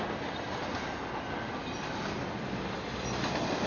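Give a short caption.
Freight train cars rolling past: a steady rolling rumble and rattle of autorack and double-stack container cars, with steel wheels clicking over the rail joints again and again.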